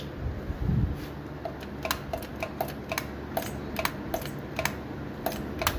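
Throttle linkage of a Holley Street Demon carburetor worked by hand, clicking sharply about a dozen times at an uneven pace as it snaps back. A low thump about a second in.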